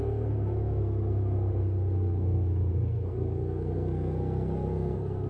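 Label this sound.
motorcycle engine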